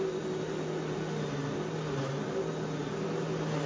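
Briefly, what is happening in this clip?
Oster 1400 W blender motor running, blending a thick cassava cake batter.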